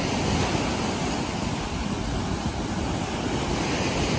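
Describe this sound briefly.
Choppy lake waves breaking and washing up a sandy beach one after another.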